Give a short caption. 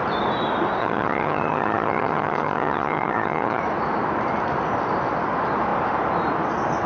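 Steady rushing outdoor background noise, with small birds chirping now and then.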